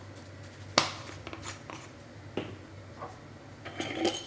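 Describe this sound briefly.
A stainless steel mixing bowl being tapped and clinked as seasoning is added to the shrimp: a handful of separate sharp knocks, some with a short metallic ring.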